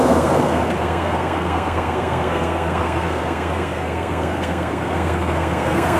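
Steady in-flight jet aircraft noise, as heard from inside an aircraft: an even rush with a constant low hum. It turns duller and slightly quieter about half a second in, and brightens again near the end.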